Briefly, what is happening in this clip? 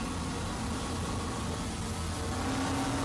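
Twin Suzuki 350 hp V6 outboard engines running steadily under way, heard from inside the boat's enclosed helm cabin.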